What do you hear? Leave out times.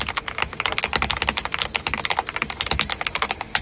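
Fast typing on a CIY Tester68 mechanical keyboard with lubed Akko Matcha Green Pro V3 switches, tempest and PE foam mods and XDA keycaps, recorded through an iPad Pro microphone.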